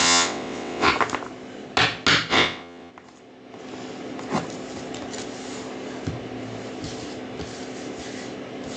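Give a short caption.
Tarot cards being shuffled by hand.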